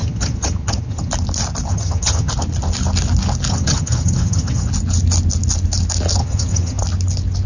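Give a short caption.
Two rabbits chewing leafy greens such as lettuce and parsley: a quick, continuous run of soft, crisp crunches.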